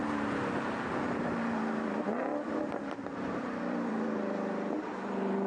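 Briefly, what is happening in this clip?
Supercharged 5.0-litre V8 of a 2012 FPV GT 335, on its stock exhaust, pulling through the gears.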